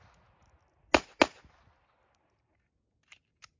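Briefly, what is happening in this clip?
Glock 44 .22 LR pistol firing.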